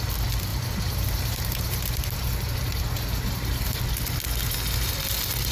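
Wood fire crackling inside a Gozney Dome pizza oven: scattered sharp pops, the loudest about two seconds in, over a steady low rumble of the flames. Zucchini in the hot cast iron skillet sizzle faintly.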